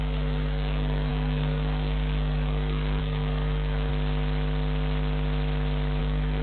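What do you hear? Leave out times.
Steady electrical mains hum with a layer of hiss, unchanging throughout: interference in the webcam's own audio.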